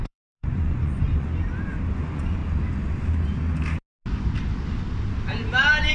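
Steady low rumble of outdoor background noise, broken by two short gaps of complete silence, one near the start and one about three and a half seconds in. A man's voice begins near the end.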